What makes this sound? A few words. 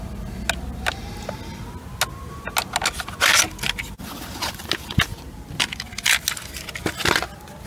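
cassette player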